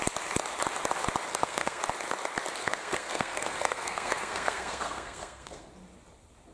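Audience applauding, starting suddenly and holding steady for about five seconds before dying away.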